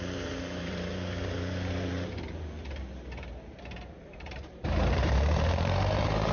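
Diesel tractor engines running hard under load as two chained tractors pull against each other. A steady drone fades somewhat around two and a half seconds in, then comes back abruptly much louder about four and a half seconds in.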